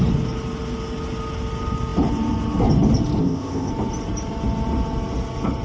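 Vertical hydraulic straw baler running, its electric motor and pump giving a steady hum, with a few knocks from the machine or the straw being loaded.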